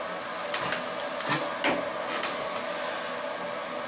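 A few short clicks and rustles of product bottles and packaging being handled while rummaging in a box, over a steady faint room hum.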